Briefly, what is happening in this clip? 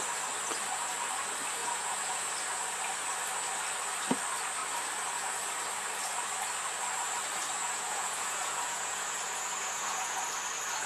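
A steady high-pitched trill or whine over a soft hiss. It sags slightly in pitch late on.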